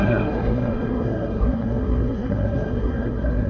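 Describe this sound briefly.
Electric train running at speed, heard from inside the carriage: a steady rumble of wheels on the rails with a whine that comes and goes. The sound is broken by several abrupt cuts.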